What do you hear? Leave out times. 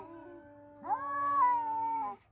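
Two male cats caterwauling at each other in a fight standoff: long, wavering yowls that rise and fall, one voice higher and one lower, often overlapping. They come in repeated bouts with brief pauses between them.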